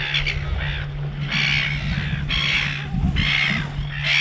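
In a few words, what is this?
seabird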